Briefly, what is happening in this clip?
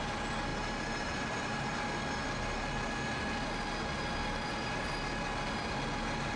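Vehicle engine idling in street traffic: a steady hum with a constant whine over it.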